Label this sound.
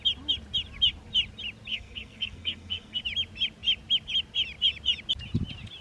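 duckling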